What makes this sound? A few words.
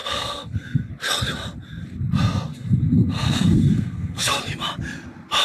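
breathing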